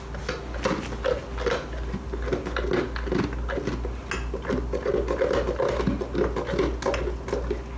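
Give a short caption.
Dog eating dry kibble from a metal bowl: many irregular crunches and chewing sounds.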